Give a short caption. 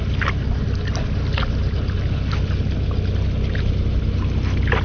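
Carbon kayak paddle dipping into calm water, with small splashes and water dripping and trickling off the blades in a run of short ticks.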